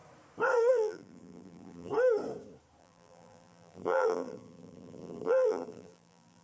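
Dog barking four times, about a second and a half apart, each bark a long call that slides down in pitch at the end. It is barking at a delivery truck.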